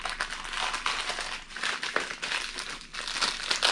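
Thin plastic bag crinkling as it is handled and opened to get a vinyl Funko Soda figure out, a dense irregular crackle that grows louder near the end.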